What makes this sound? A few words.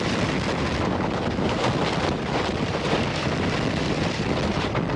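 roller coaster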